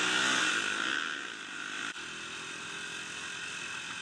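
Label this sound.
motorcycle engine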